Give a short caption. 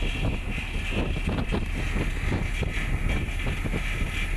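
Wind buffeting the microphone on the open deck of a moving container ship, over the steady rumble of the ship's machinery.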